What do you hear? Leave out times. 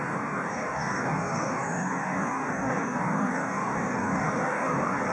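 Miniature steam train of a park railway approaching, a steady rumble that grows slowly louder as it nears.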